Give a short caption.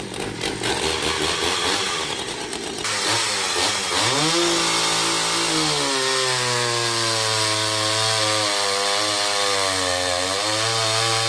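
Pioneer P41 66 cc two-stroke chainsaw, stock muffler, running at full throttle while cutting through a log, its engine pitch wavering as the chain loads in the wood.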